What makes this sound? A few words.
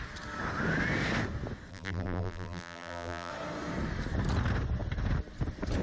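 wind noise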